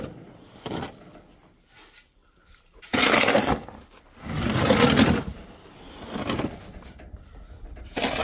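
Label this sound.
shovel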